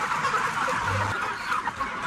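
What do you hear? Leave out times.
Large flock of broiler chickens packed into a shed, many birds clucking and peeping at once in a dense, continuous chatter.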